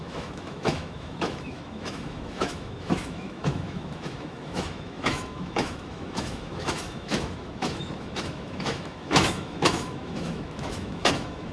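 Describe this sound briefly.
Heritage passenger carriage running along the track behind a steam train: a steady rumble.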